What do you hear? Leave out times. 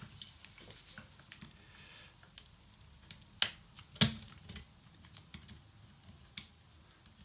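A small metal hand tool clicking and scraping against an LED lamp's circuit board as a burnt-out LED chip is worked off the board. There are scattered sharp clicks.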